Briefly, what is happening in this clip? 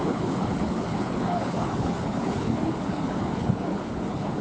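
Steady rush of wind and water aboard a moving harbour cruise boat, with wind buffeting the microphone.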